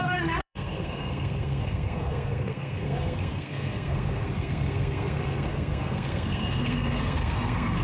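Street traffic noise, a steady hum of passing vehicles. It is preceded by a brief voice that cuts off abruptly under half a second in.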